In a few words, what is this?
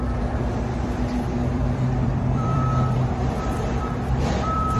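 forklift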